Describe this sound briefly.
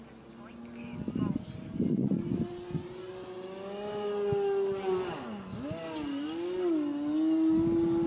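A radio-controlled Slick 540 aerobatic plane's motor and propeller running overhead: a steady droning tone whose pitch drops and climbs back several times as the throttle is cut and opened through manoeuvres.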